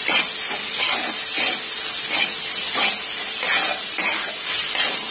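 A metal spatula scrapes and stirs a sizzling ginger, garlic, coconut and green-chilli paste in a metal pan. Sharp scrapes come about twice a second over a steady sizzle.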